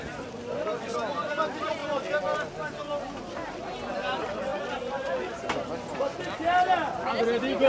Place de la Réunion, Paris, France - Place de la Réunion 75020 Paris
Marché du dimanche matin Place de la Réunion
world listening day
18 July 2010